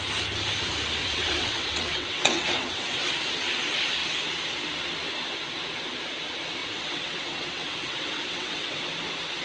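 Cabbage and grated coconut sizzling in a kadai as a spatula stirs them, a steady frying hiss, with one sharp knock of the spatula on the pan about two seconds in.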